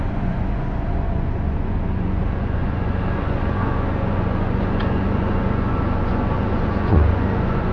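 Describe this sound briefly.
Suzuki Swift Sport ZC33S's 1.4-litre K14C turbo engine with an HKS Hi-Power SPEC-L exhaust, heard inside the cabin.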